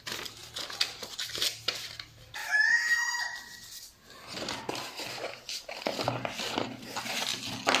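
Paper instruction leaflet rustling as it is leafed through, folded and pushed into the pocket of a drone's zip case, with scattered crinkles and light handling knocks. A drawn-out animal call sounds in the background about two and a half seconds in.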